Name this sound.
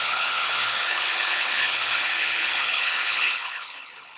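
circular saw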